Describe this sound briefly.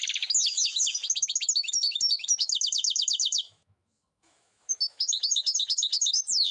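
Domestic canary singing: long, high-pitched phrases of fast rolling trills, broken by a few short pauses.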